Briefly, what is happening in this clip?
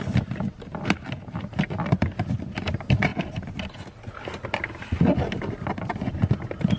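Hands working wiring and plastic interior trim inside a car, tucking a cable under the panels: a busy, irregular run of clicks, knocks and rustling.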